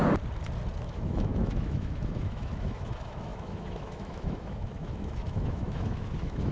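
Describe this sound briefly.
Wind rushing over the bike-mounted camera's microphone and tyre noise while cycling along a highway, the sound shifting abruptly a few times.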